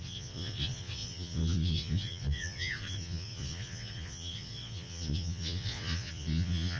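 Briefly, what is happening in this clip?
A wet nylon trap net handled by hand, with irregular rustling and soft knocks as it is shaken out to empty the catch.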